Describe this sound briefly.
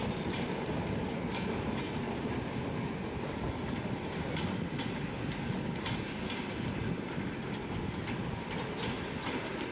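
Long-distance passenger coaches rolling past, their wheels clicking irregularly over rail joints and switches above a steady rumble.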